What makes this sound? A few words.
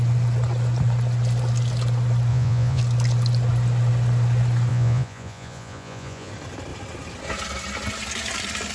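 water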